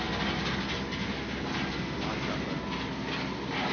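Steady din of gypsum powder plant machinery running, with gypsum powder pouring from the bagging spout into a sack.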